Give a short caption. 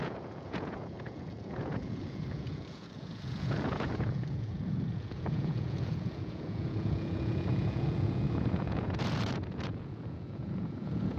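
Wind buffeting the microphone of a moving motorcycle.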